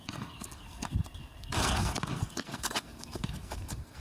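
Basketball bouncing on asphalt as it is dribbled, mixed with sneaker footsteps: a string of irregular sharp knocks. A louder burst of rushing noise comes just before the halfway point.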